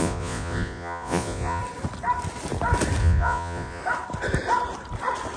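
Belgian Malinois barking over and over while baying a hog, about two short barks a second, with brush rustling.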